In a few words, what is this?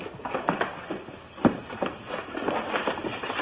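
bell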